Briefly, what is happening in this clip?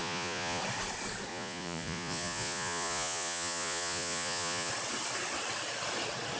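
Millomeris waterfall running steadily.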